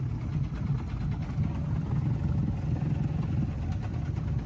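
ATV engine running under throttle with a wavering level, the quad stuck in a deep mud hole.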